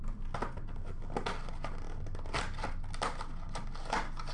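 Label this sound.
packaging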